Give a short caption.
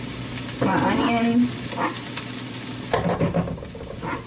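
Sliced bell peppers and onions sizzling in a hot frying pan, with a utensil scraping and clacking against the pan as they are stirred. The stirring starts sparse.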